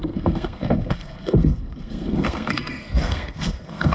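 A hooked bass splashing at the surface beside a plastic fishing kayak as it is being landed, with water sloshing and several knocks against the hull, the loudest a thump about one and a half seconds in.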